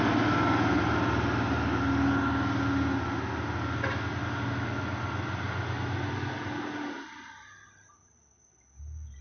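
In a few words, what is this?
truck engine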